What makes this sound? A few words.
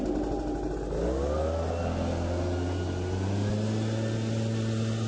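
engine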